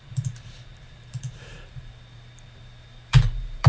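Computer mouse clicks and keyboard keystrokes: a few faint clicks, then two sharper, louder clicks near the end.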